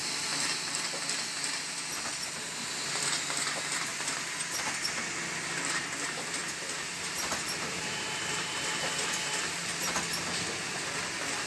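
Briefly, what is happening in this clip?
Meccanotecnica Aster Kristec automatic book-sewing machine running in production: a steady, dense clatter of rapid mechanical clicks over a constant hum.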